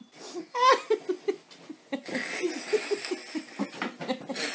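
Hearty laughter: a high squeal about a second in, then a fast run of short laughs.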